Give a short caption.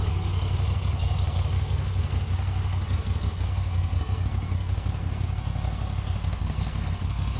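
Moto Guzzi V85 TT's 853 cc air-cooled transverse V-twin idling steadily.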